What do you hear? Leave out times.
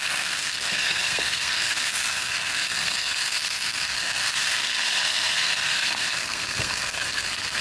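Elk meat sizzling as it fries in a steel pot over a small wood-burning camp stove.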